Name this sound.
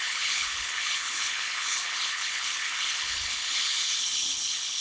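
airbrush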